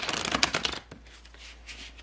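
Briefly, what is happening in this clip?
A deck of tarot cards being shuffled by hand.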